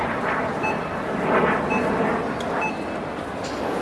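Jet airliner engines running as the planes taxi: a steady rushing noise that swells and eases a few times.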